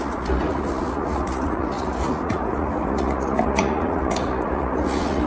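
Hands handling stiff insulated range wires and a plastic 50 amp range receptacle: scattered faint clicks and rustling.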